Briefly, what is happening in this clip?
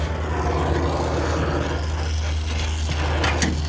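Oxy-acetylene welding torch flame hissing steadily while gas-welding sheet steel, with a few sharp knocks.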